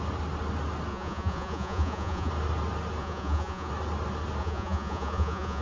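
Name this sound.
combine harvester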